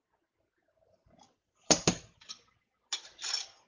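Glass and metal clinks from home canning gear as a hot sanitized jar and canning funnel are handled. Two quick sharp clinks come about halfway through, then a lighter tick, then another clink with a brief scraping rustle near the end.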